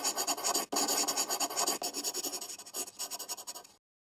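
A marker pen scratching across a drawing surface in quick short strokes. There is a brief break about a second in, and the scratching thins out over the last second before stopping.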